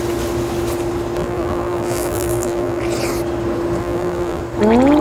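A person chewing a mouthful of burger, with two short crisp smacking noises a couple of seconds in and a closed-mouth "mmm" of enjoyment, rising then falling, about five seconds in. A steady low hum runs underneath.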